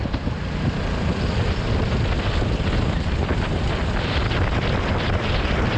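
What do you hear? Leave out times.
Sodi RT8 kart's 390cc single-cylinder four-stroke engine running at speed, with heavy wind buffeting the microphone.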